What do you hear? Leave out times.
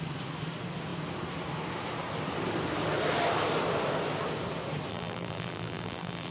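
Congested street traffic heard from among slow-moving vehicles: a steady low engine drone.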